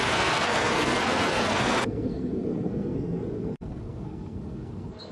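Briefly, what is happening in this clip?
Water rushing and splashing, echoing in a rock cave pool, loud and steady.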